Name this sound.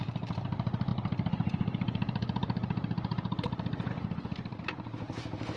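engine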